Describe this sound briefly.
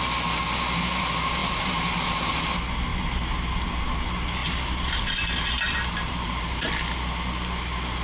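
Steady mechanical hum of machinery running while a live steam locomotive is fired up.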